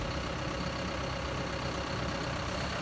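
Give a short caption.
Heavy diesel engine idling steadily, with a few faint ticks.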